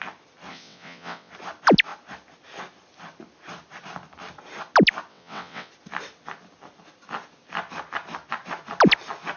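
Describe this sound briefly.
Pembroke Welsh Corgi puppy licking at the floor for leftover food: quick runs of wet tongue smacks and small clicks.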